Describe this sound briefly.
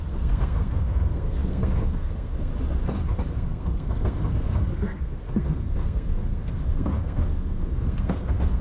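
Heritage electric tram running along the line, heard from on board: a steady low rumble with wheels clicking over rail joints and the body rattling.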